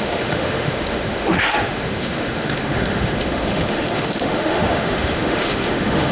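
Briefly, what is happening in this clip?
River water running over rapids, a steady rushing and trickling.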